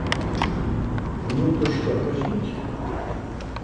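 Handling noise from a hand-held video camera: scattered sharp clicks and knocks, about six of them, over a low room murmur that swells briefly about halfway through.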